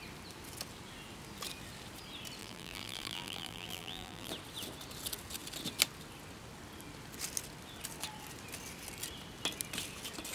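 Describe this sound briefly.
Whole Vidalia onions sizzling and crackling on hot charcoal briquettes: a steady hiss broken by many irregular sharp clicks and pops.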